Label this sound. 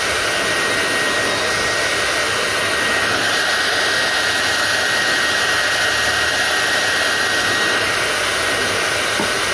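hair dryer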